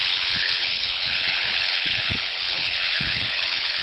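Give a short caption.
Electric sheep-shearing handpiece running as it cuts through the fleece: a steady hiss with a faint motor hum. Irregular low thumps and rumbles sound under it.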